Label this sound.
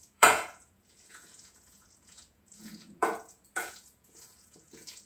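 spoon and bowl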